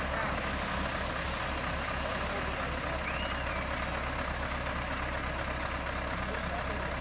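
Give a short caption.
Heavy diesel truck engines running hard under load, a steady low drone, as a Scania tractor unit works to pull a stuck, timber-laden Hino truck out of a ditch.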